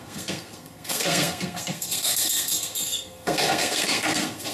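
Utility knife scoring a vinyl siding panel in a scratchy pass lasting about two seconds, then the vinyl panel rustling and flexing as it is bent along the score line to snap the piece off.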